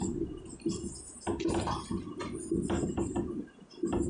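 Marker pen writing on a whiteboard: a series of short, faint scratchy strokes and taps.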